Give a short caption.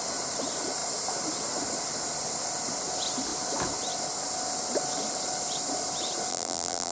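Steady high insect drone with scattered short high chirps, over a faint steady hum.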